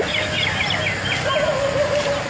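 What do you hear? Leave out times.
A small bird singing: a quick run of about a dozen short, high notes, each dropping in pitch, over faint outdoor background.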